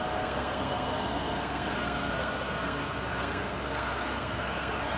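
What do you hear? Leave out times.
Kubota M5-111 tractor's diesel engine and a Kubota DMC8028R disc mower-conditioner running steadily together while cutting hay, a constant mechanical drone with a few steady tones over it.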